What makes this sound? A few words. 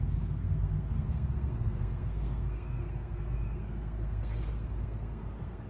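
light rail train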